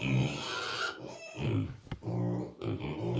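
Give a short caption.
Kunekune piglets grunting in a steady run of short, low grunts.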